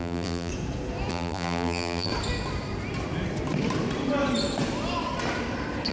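Badminton rackets striking the shuttlecock in a doubles rally: a run of sharp hits, about five, the loudest a little before four seconds in, ringing slightly in a large hall.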